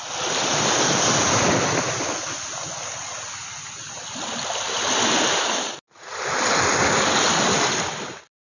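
Waves washing onto shoreline rocks, with wind, swelling and ebbing. The sound breaks off for an instant about five and a half seconds in, comes back, and stops abruptly about two and a half seconds later.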